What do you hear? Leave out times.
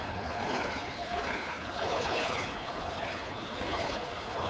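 Double-stack intermodal freight train rolling past close by: wheels running on the rails with a steady rumble, repeated clacking over rail joints, and a steady ringing tone from the wheels.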